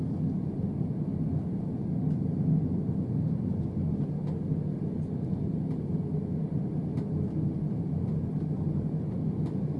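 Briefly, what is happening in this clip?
Passenger train heard from inside the carriage: a steady low rumble of the wheels running on the track.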